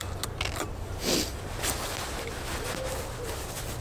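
Small metallic clicks and rattles from a Mamiya RB67 medium-format film camera being handled, with a brief rustle a little over a second in and one sharper click about three seconds in.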